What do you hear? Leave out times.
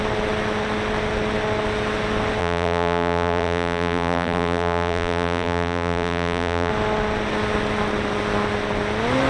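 The electric motor and propeller of a ParkZone Stinson Reliant RC plane in flight, heard through its onboard camera: a steady whine over rushing air.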